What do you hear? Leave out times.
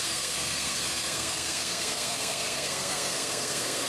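Tour coach's diesel engine running loud under throttle as the bus drives past, a steady rushing sound much like a jet.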